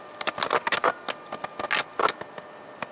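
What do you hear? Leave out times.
Scattered light clicks and taps of wire strippers and a wire being handled against a metal amplifier chassis, irregular and unhurried.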